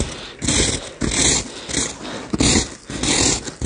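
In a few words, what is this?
snow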